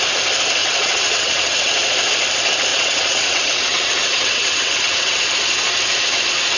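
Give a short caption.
Metal lathe running steadily with a continuous high whine as the tool takes a final facing pass across a brass piston.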